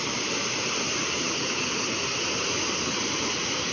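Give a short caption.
Waterfall plunging down a rock face into a pool: a steady, unbroken rush of falling water.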